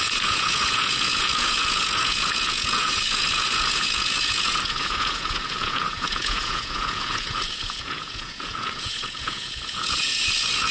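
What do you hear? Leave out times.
Mountain bike rolling over a sandy, rutted dirt track: continuous tyre noise on the loose surface, with the bike's chain and parts rattling over the bumps.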